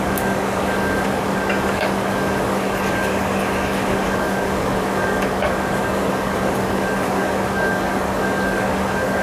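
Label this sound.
room tone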